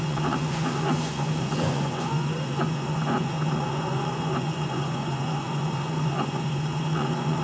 Noisy fridge
The sound of a noisy refrigerator recorded by me on a Tascam DR-05.
appliance, fridge, kitchen, noisy, refridgerator, refrigerator